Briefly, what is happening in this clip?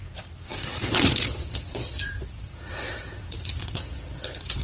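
Steel links of Trygg studded Ice and Forestry tire chains clinking and rattling as the side chain is handled and hooked up by hand: irregular sharp metallic clinks, sometimes several close together.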